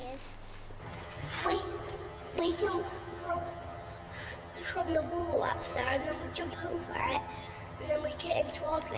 Sports hall with 1/2W